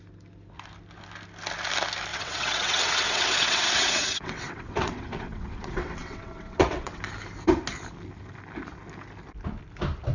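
Penne boiling in a stainless steel saucepan. A loud rushing hiss builds for a few seconds and cuts off suddenly. Then a metal spoon stirs the pasta and clinks sharply against the pot several times.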